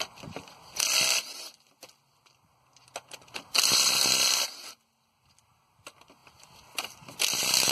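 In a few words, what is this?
impact wrench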